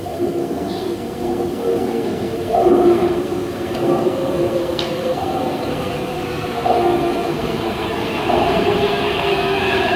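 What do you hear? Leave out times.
Taipei Metro C371-type refurbished train running into an underground station and slowing: its motor tones slide down in pitch as it brakes, while a steady high whine and the overall rumble grow louder as it nears the platform.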